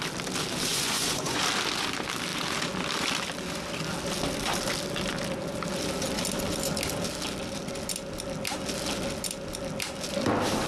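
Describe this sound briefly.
Dry crackling and rustling of dried baby shrimp and shiitake mushrooms being handled and pressed by a plastic-gloved hand into a perforated stainless steel stock basket. Dense irregular crackles and clicks run over a steady faint hum.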